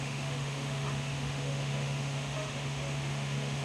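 Electric fan running with a steady low hum and an even whoosh of air.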